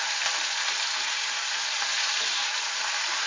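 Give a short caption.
Sliced onion, garlic, green chilli and ginger sizzling steadily in hot oil in an aluminium kadhai as a wooden spatula stirs them.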